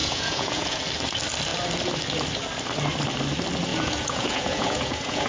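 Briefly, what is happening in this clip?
Besan-battered aloo tikki deep-frying in hot oil in a kadhai: a steady sizzling hiss with scattered crackles and a few sharper pops, starting as the patty goes into the oil.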